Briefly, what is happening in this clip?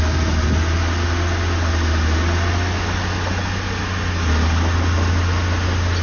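Diesel engine of heavy earthmoving machinery running with a deep, steady hum, its revs dipping and picking up again a few times.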